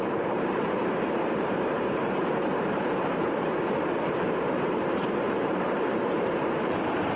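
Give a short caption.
Steady rush of air and engine noise inside a jet tanker aircraft in flight.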